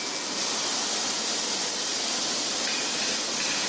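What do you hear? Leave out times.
Parpas CNC milling machine cutting Hastelloy X nickel alloy under flood coolant: a steady, unbroken rushing hiss of coolant spray and cutting, with a faint steady whine underneath.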